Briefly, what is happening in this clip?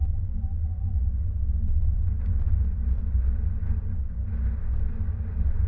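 Steady low rumble of a car driving along a snow-packed road.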